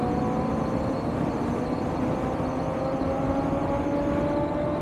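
Motorcycle engine under steady acceleration at highway speed, its pitch climbing slowly and evenly, over heavy wind rush on the helmet-mounted microphone.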